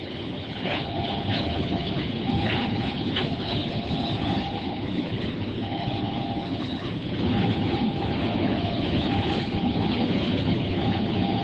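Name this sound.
freight train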